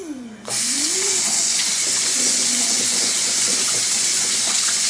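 A kitchen sink faucet is turned on about a second in, and tap water then runs steadily into the sink as hands are washed.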